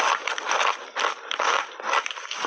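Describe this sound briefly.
A mouthful of reshaped ice with a crunchy matcha coating being bitten and chewed: a dense, continuous run of sharp cracks and crunches, picked up close by a clip-on microphone.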